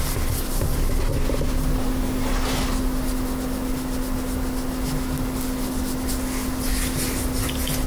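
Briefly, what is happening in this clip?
Soft rustling and rubbing of fabric and fur as kittens shift about on a person's lap and are stroked by hand.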